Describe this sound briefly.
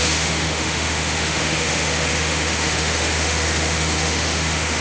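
Log band sawmill running steadily: a low machine hum under a broad hiss.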